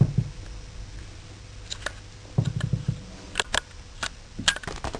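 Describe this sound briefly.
Irregular soft thumps and sharp clicks from a kitten playing and scrambling on carpeted stairs while it is followed up them and filmed, over a faint steady hum.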